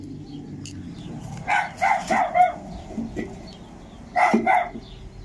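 A dog barking in two bouts: a quick run of about five barks, then two more a couple of seconds later. Faint metallic clicks of a screwdriver working the clips on a washing-machine transmission's metal cover sit underneath.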